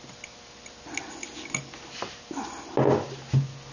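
Small metallic clicks and ticks from handling the parts of a stripped Smith & Wesson Model 29-2 revolver on a towel, with a louder dull thump about three seconds in.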